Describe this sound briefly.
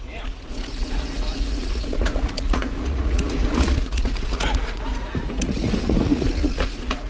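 Niner Jet 9 RDO mountain bike ridden along dirt singletrack: a steady rolling rumble with frequent sharp clicks and knocks as it goes over bumps.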